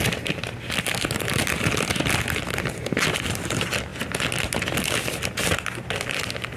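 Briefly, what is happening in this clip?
Crinkling and rustling of a clear plastic sheet and scrapbook papers being handled, in irregular crackles.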